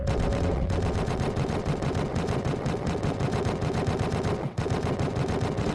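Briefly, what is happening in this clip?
Sustained automatic gunfire: rapid bursts from several automatic weapons.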